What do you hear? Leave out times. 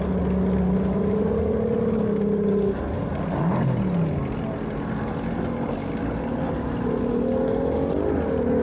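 Personal watercraft engine running hard on open water, its pitch rising and falling over and over as the craft runs across the water.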